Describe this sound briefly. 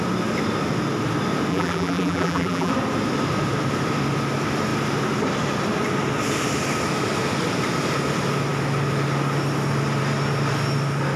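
Continuous casting machine area of a steel plant running.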